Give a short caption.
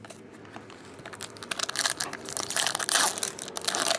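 Foil wrapper of a trading-card pack crinkling and tearing as it is ripped open by hand.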